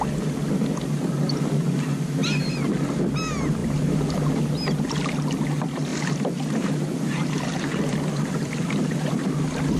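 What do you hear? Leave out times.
Water slapping and lapping against a kayak hull on choppy open water, with wind rumbling on the microphone.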